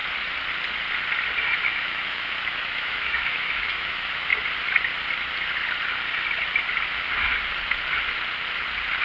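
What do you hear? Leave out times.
Kayak paddle strokes dipping into and dripping on river water as the kayak moves along, a steady light splashing with small drips, and a few low rumbles.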